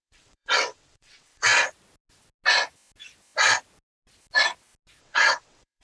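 A person breathing hard from exercise: short, sharp breaths about once a second, with near silence between them.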